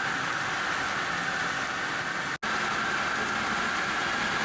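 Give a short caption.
Steady sizzling of food pan-frying in oil.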